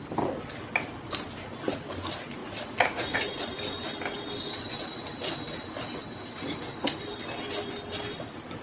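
Eating by hand: fingers mixing rice and fish against a plate, with scattered small clicks and chewing sounds. A faint steady high tone hums in the background from about three seconds in.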